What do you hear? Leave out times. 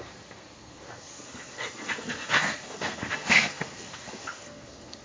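Dog panting quickly.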